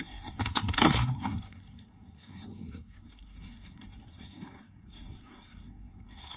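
Plastic cling wrap crinkling and crackling as it is pulled and pressed over a bowl, loudest in a dense burst about half a second in, then softer rustles and a smaller burst near the end.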